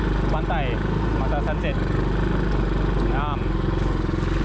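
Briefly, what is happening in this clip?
ATV engine running steadily under way, heard from the rider's seat.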